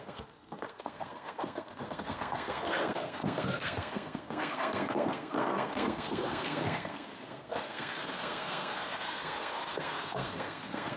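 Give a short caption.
Cardboard box being opened by hand: flaps folded back with scrapes, rustles and light knocks, and the styrofoam packing sliding against the cardboard.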